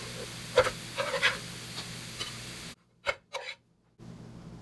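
Metal spatula scraping and clicking against a nonstick frying pan as fried potato cakes are lifted out: a few short scrapes, then the sound cuts out abruptly for about a second.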